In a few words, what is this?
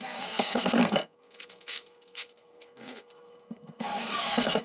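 drill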